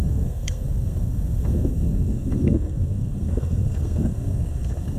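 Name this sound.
trolling motor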